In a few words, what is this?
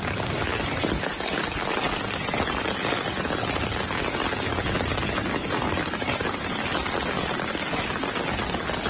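rain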